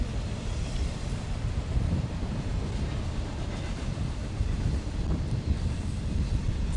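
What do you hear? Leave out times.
Cars of a CSX intermodal freight train, trailer-carrying flatcars and container cars, rolling past on the near track: a steady, loud rumble of steel wheels on the rails.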